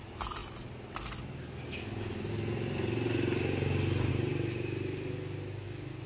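A motor vehicle engine running steadily, swelling to its loudest about four seconds in and then easing off, with a few sharp metallic clinks of silver jewelry in the first two seconds.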